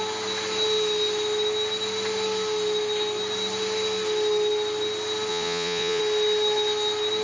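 Bissell Powerforce Helix 1240 upright vacuum cleaner running with a steady motor whine, its level swelling and dipping slightly as it is pushed over a rug.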